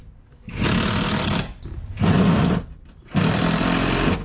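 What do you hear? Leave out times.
Handheld cordless power driver run in short bursts, driving in the screws that bolt a bucket seat to its mounting.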